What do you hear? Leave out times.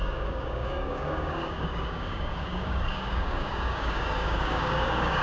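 Interior sound of a car driving in city traffic.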